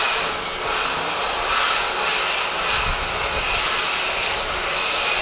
came across this small concrete building with a intense sound of flowing water. recorded at the door of the building.